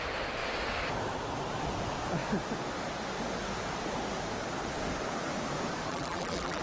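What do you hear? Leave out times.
Waterfall on a rainforest creek: a loud, steady rush of falling and splashing water, whose tone changes abruptly several times.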